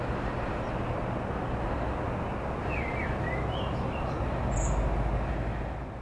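Outdoor lakeside ambience: a faint, steady background hiss with a few short bird chirps about two and a half to three and a half seconds in, fading out near the end.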